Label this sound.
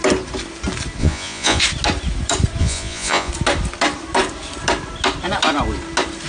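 hammer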